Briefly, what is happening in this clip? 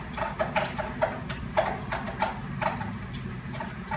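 Crochet hook working stitches in yarn: faint, irregular runs of small clicks and ticks.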